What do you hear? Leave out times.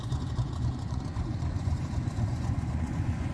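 English Electric Class 50 diesel locomotive passing with its engine running and hauling coaches.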